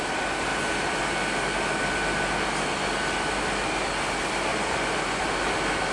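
Diesel engines of a Class 150 Sprinter diesel multiple unit running steadily while it stands at the platform: a dense, even drone with a thin steady high whine over it.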